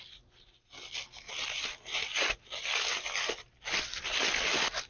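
White tissue paper being crumpled and crinkled by hand, an irregular papery crackle that starts about a second in and comes in uneven bursts.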